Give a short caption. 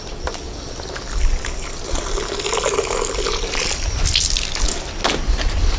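Water trickling and splashing as a car is hand-washed with a wet, soapy microfiber wash mitt, with a few small clicks and knocks along the way.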